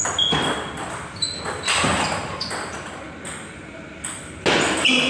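Celluloid-type table tennis ball struck by rubber bats and bouncing on the table during a rally: a string of short, sharp pings at irregular spacing, echoing in a hall. Voices murmur in the background.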